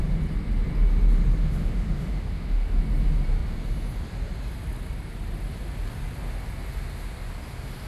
Beitou, Taipei - under the MRT track
北投區, 台北市 (Taipei City), 中華民國, 23 October 2012